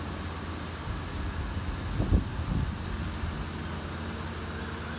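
Level crossing yodel alarm wailing faintly over a steady low rumble, with a brief low thump a little over two seconds in.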